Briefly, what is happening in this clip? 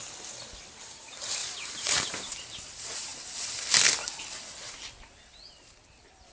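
Sri Lankan elephant tearing up grass with its trunk as it feeds.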